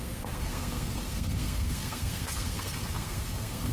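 Wind on the microphone, a low steady rumble, with a couple of faint clicks about half a second in and again about two and a half seconds in.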